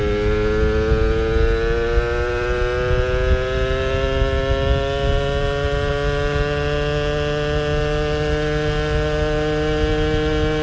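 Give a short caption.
Two-stroke engine of a Puch Maxi Luxe moped with a chambered expansion pipe.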